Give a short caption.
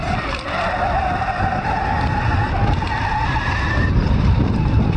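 Motorised off-road bike ridden fast down a rough dirt trail: its motor note rises and falls with speed over a constant rumble of wind and tyres on dirt.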